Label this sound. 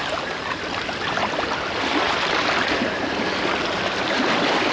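waves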